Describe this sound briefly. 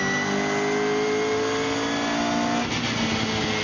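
Westfield sports car's engine heard onboard under hard driving. Revs are held high.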